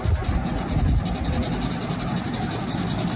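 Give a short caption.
Sketch-marker tip rubbing and scratching over paper as an area is coloured in with quick back-and-forth strokes.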